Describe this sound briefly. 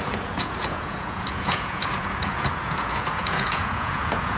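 Scattered light clicks and taps at an uneven pace.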